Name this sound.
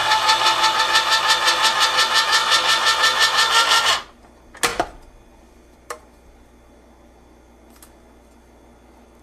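can opener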